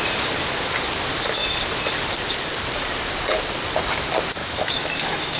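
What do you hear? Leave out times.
Miniature pinscher puppies moving about on a tiled pen floor: scattered light clicks, taps and rustling over a steady outdoor hiss.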